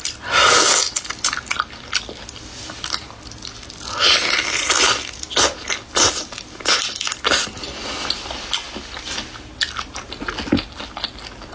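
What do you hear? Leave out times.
Eating whole shrimp in chili sauce: biting and chewing with crunching of the shells and the shrimp being pulled apart by hand.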